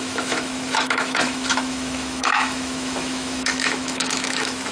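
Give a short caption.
Irregular light metal clicks and taps of a screwdriver working out a small screw from the sheet-metal noise shield of an LCD monitor.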